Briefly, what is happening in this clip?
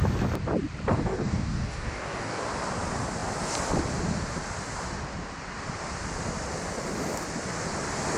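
Surf breaking and washing over a rocky shore, with wind buffeting the microphone throughout.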